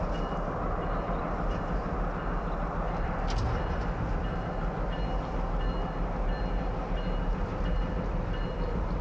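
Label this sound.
freight train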